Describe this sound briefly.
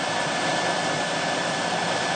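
Tractor and Nodet seed drill rig running steadily: an even rushing noise with a thin high whine held throughout.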